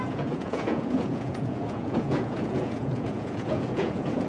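Two-foot-gauge passenger train rolling along, its wheels clicking over the rail joints at irregular intervals over a steady running rumble. A horn note cuts off just after the start.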